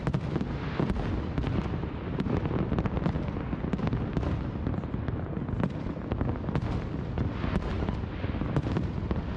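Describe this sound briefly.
Fireworks display: a dense, continuous rumble of shell bursts, with many sharp cracks.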